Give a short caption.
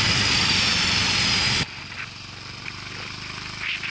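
Motorcycle running at road speed with heavy wind rush on the camera.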